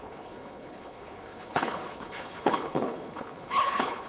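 Tennis racket hitting the ball: a crisp strike about halfway through and another under a second later, then a short, sharp shouted "out" call near the end, the line judge ruling the return narrowly out.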